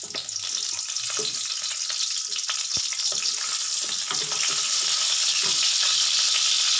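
Onion pieces sizzling in hot oil in a wok, a steady frying hiss that grows louder, while a wooden spatula stirs and scrapes them, with two sharp knocks against the pan, about two and a half seconds in and near the end.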